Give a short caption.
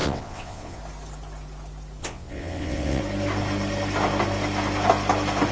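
Bush WMDF612W washing machine in its wash cycle: the drum motor hums as the wet load tumbles and water sloshes.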